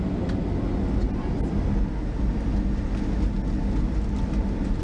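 Boeing 737-700's CFM56-7B turbofan engines at takeoff power as the takeoff roll begins, heard inside the cabin as a steady low rumble with a faint hum.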